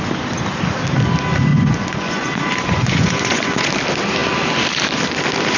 Gießen, Deutschland - Folded parasols
Good Friday on the Landesgartenschau: No staff (except for security), no other visitors. An alley of folded parasols, wind blowing, another distant plane, a car alarm going off somewhere in the streets. Recorded with an iphone4, Tascam PCM app.
Giessen, Germany, 18 April 2014